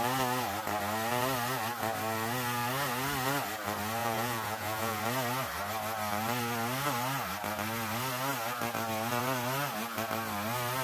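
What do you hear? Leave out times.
Chainsaw rip-cutting a dense-grained ulin (Bornean ironwood) log lengthwise, the engine held at high revs under load with its pitch wavering as the chain bites.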